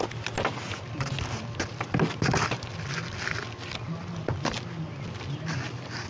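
Hammers driving roofing nails into a flat roof: several people striking at an irregular pace, with single sharp blows and a quick cluster of three around the middle.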